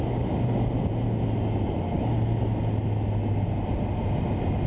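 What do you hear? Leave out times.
Motorcycle engine running at road speed.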